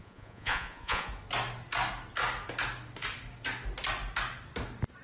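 Fingers pressing and poking into clear slime, making a steady run of about a dozen short sticky pops and squelches, a little over two a second.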